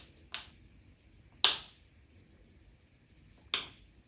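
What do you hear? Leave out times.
Four sharp clicks.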